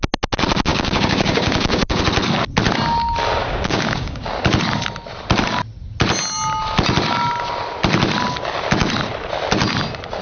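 Heckler & Koch G36C 5.56 mm rifle firing on full auto: bursts of rapid shots of varying length, cut apart by brief gaps, with a few short ringing tones between them.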